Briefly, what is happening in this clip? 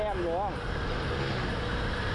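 Motorcycle riding on a mountain road, with steady wind rush over the microphone and engine noise. Indistinct voices come through on and off.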